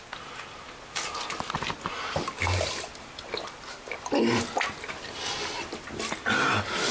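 Water being gulped straight from a plastic bottle: a few loud swallowing gulps with sloshing in the bottle, the loudest about halfway through and more near the end.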